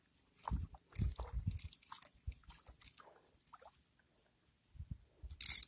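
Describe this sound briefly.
GT 2000 spinning reel being wound in by hand: scattered small clicks and rattles from the handle and gears.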